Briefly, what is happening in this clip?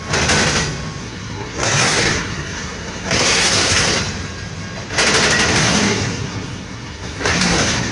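Freight train of intermodal well cars rolling by at close range.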